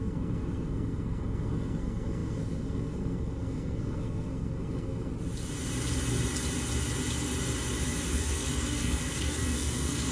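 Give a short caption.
A car driving on a snow-covered road.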